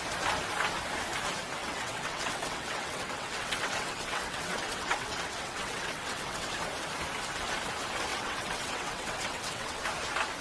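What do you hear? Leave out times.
Steady rain falling: an even hiss with many individual drop hits ticking through it, unchanging throughout.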